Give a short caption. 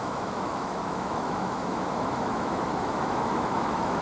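Steady outdoor background noise, a low rumble and hiss.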